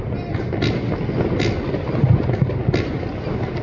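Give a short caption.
Distant fireworks shells going off.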